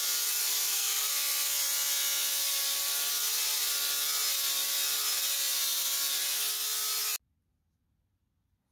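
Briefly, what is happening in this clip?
Large angle grinder with a sanding disc grinding a steel plate down flush with the steel firebox.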